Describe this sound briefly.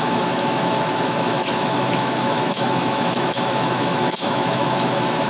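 Benchmade 67 balisong being flipped: scattered, irregular sharp metallic clicks as its handles and latch clack together.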